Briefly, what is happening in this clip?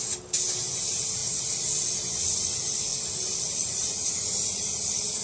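Aerosol can of hydrographic activator hissing as it is sprayed over camo film floating on water, the step that dissolves the film for dipping.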